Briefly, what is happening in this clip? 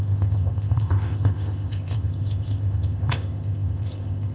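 A steady low hum, with faint drips and light clicks as chicken pieces are lifted out of the broth with a plastic slotted spoon.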